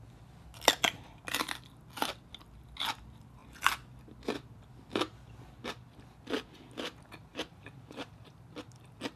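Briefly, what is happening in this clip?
Close-up crunching and chewing of a raw red radish.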